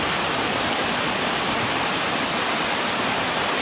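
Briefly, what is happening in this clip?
Steady rushing of river water, an even, unbroken hiss.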